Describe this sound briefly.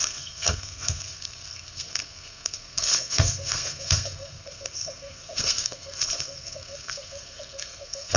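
Sharp knocks, taps and scrapes on and around a camera trap, from Sumatran dholes nosing at the camera and moving through the leaf litter in front of it. They are scattered and irregular.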